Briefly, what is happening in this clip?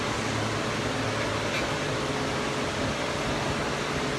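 Steady mechanical hum and hiss, like a fan running, with one faint held tone.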